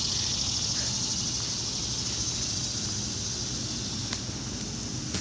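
Steady outdoor background noise: an even high hiss over a low rumble, with a couple of faint clicks near the end.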